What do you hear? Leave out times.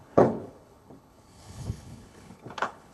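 Large wooden shed door being opened: a series of wooden knocks and clunks.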